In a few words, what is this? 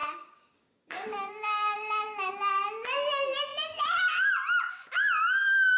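child voice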